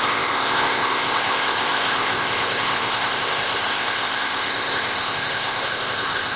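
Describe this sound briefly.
1x30 belt grinder running steadily with a leather strop belt, finish-sharpening a small knife's edge.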